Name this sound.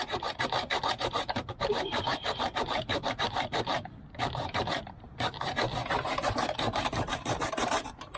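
hacksaw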